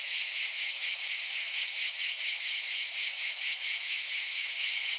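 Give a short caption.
Steady, high-pitched insect chirring: a dense, fast-pulsing buzz that does not change.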